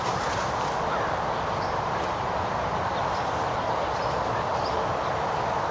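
Steady outdoor background noise with a few faint, brief bird chirps, after a split-second dropout at the very start.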